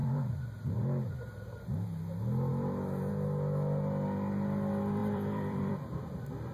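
Off-road race vehicle's engine, heard at a distance as it comes down a desert trail. It revs up and falls back twice in quick succession, holds steady high revs for a few seconds, drops off about five and a half seconds in, and picks up again near the end.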